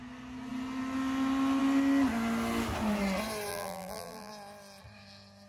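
Small hatchback rally car at full throttle passing close by. Its engine note climbs as it approaches, drops sharply as it goes by, and climbs again as it pulls away and fades.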